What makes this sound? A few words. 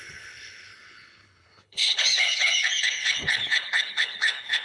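laughter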